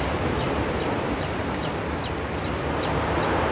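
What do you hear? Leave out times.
Wind rumbling on the microphone on an exposed clifftop.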